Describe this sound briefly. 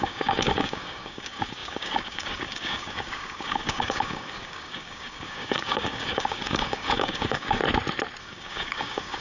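Snowboard sliding over snow, its edges scraping and chattering in bursts through the turns.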